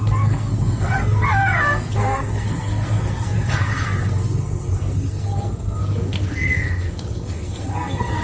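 Chickens calling in the background, a few short wavering calls about one and a half seconds in and fainter ones later, over a steady low hum.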